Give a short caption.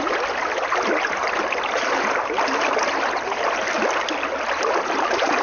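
Small stream flowing over a shallow riffle: a steady rush of water with many small splashes and bubbling sounds.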